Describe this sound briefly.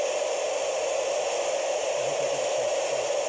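Ham radio receiver giving a steady hiss of static with no voice on the channel: an open FM receiver with no usable signal coming through from the International Space Station.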